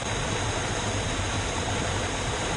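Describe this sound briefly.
A mountain stream running steadily over stones and small falls.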